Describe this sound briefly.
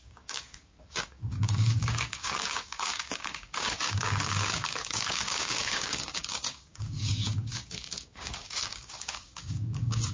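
Hands handling packaging: a clear cellophane sleeve crinkling and rustling in irregular bursts as a paper card is slid out, and paper cards and a folded cotton bag being handled.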